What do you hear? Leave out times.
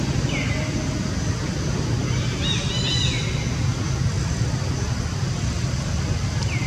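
Birds chirping now and then in short, scattered calls over a steady low rumble of outdoor background noise.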